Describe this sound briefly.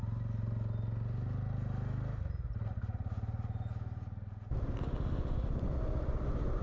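TVS Ronin single-cylinder motorcycle engine idling with a steady low pulse.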